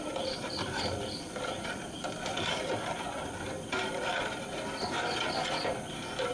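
Outdoor garden ambience: steady insect chirring, with two short runs of about four quick high chirps.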